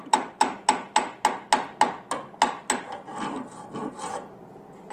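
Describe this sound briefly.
Stick-welding arc from a 1/8-inch 7018 rod at about 120 amps, crackling and hissing steadily.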